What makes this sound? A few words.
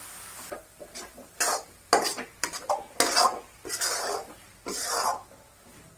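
spatula scraping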